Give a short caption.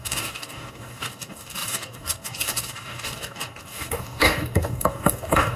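Metal spoon stirring thick chili seasoning paste in a bowl.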